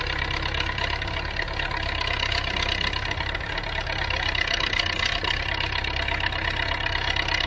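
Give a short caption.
Belarus 825 tractor's diesel engine running steadily as the tractor tows a trailer at a crawl.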